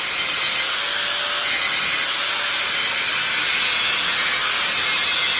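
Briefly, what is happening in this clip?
Handheld angle grinder grinding down welds on steel box section: a steady high whine with a rasping scrape.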